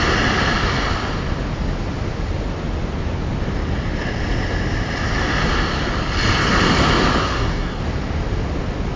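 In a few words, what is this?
ocean waves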